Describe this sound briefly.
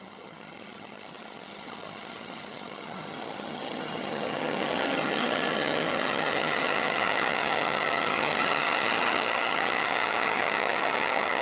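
JR Freight EF64 electric locomotive and its train of empty Hoki 9500 steel hopper wagons passing at speed.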